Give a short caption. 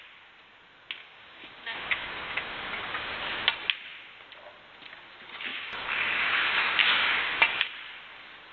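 Snooker balls clicking as shots are played.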